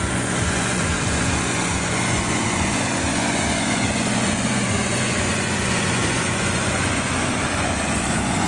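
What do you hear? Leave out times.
Six-cylinder diesel engine of a 1992 Fiat F110 tractor, rated 110 hp, running steadily and hard under load as it drags a weight-transfer sled in a tractor pull.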